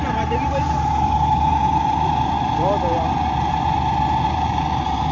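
An engine running steadily, a constant drone over a low hum, with brief faint voices about two and a half seconds in.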